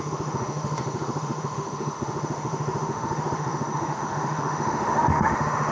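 Honda scooter's engine idling with a steady, rapid pulse. A short thump comes about five seconds in, and the sound grows a little louder near the end.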